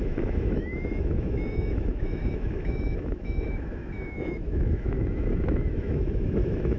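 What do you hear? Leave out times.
Wind rushing hard over the microphone, with a paragliding variometer beeping in a quick series of short high tones that shift slightly in pitch.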